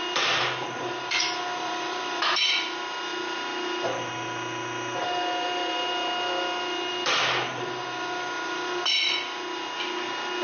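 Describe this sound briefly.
Edwards hydraulic ironworker punching holes through steel plate.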